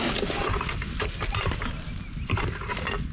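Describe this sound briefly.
Digging by hand with a mattock and shovel.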